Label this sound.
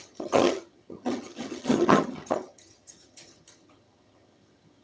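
litter scraping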